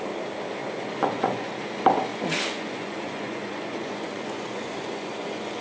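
Steady rushing of water boiling hard in an open aluminium steamer pot. A few light knocks come about a half to one and a half seconds in as a ceramic dish is picked up off a wooden board.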